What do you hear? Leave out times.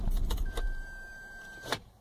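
Vauxhall Corsa C's Z10XE 1.0-litre three-cylinder engine idling steadily, heard from inside the cabin.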